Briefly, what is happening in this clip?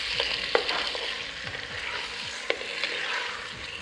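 Sliced potatoes sizzling in hot oil in a clay handi as they are stirred and fried with yogurt and spices, the wooden spoon scraping and now and then knocking against the pot. Steady frying sizzle with scattered short clicks from the spoon.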